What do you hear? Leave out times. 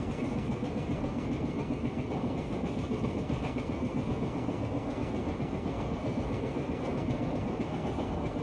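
A passenger train running at speed, heard from an open coach door, with the steady rush and clatter of its wheels on the rails. A train on the next track passes close alongside in the opposite direction, adding to the noise.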